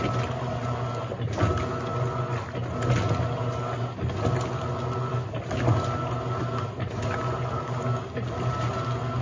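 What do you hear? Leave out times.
Electrolux LAC17 top-loading washing machine agitating a load of jeans with its impeller: a steady low motor hum under irregular sloshing and splashing of water and clothes churning in the drum.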